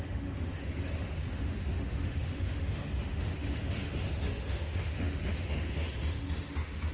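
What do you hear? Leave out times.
Empty coal cars of a long freight train rolling past: a steady low rumble of steel wheels on rail.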